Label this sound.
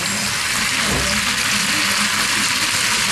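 frying pan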